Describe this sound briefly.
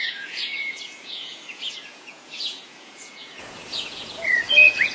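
Wild birds calling and singing: a steady chatter of short high chirps.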